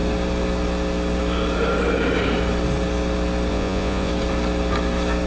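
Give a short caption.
Steady low electrical mains hum.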